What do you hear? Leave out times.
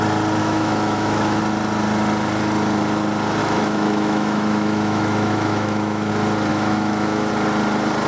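Riding lawn mower's Briggs & Stratton engine running steadily while cutting grass.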